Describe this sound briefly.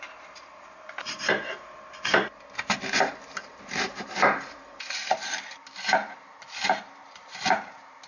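Kitchen sounds of cooking by hand.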